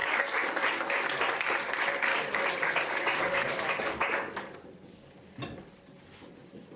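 Audience applauding, a dense patter of many hands clapping that stops about four and a half seconds in. A single knock follows about a second later.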